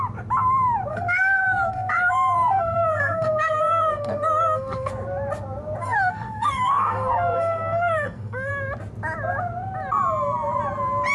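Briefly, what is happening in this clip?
Two-week-old Boxer puppy howling.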